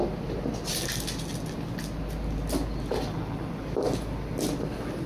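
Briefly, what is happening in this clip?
Irregular soft thumps and scuffs of a cat pouncing and scrambling after a wand toy on a hard floor.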